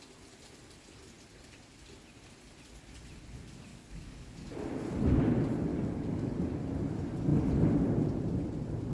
Soundscapes > Nature
STORM-Samsung Galaxy Smartphone, CU Thunder Rumbles, Crashes, Rain Nicholas Judy TDC
Thunder rumbles and crashes with rain.